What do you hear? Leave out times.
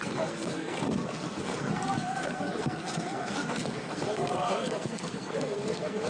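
Running footsteps and knocks and rubbing of a hand-held phone microphone as the person filming runs, with scattered distant shouting voices.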